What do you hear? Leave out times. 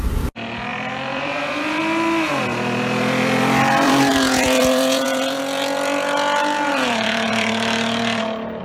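Hyundai Genesis Coupe 3.8 V6 exhaust.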